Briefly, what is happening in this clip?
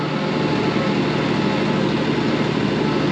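Compact front-loader tractor's engine running steadily, with no change in speed.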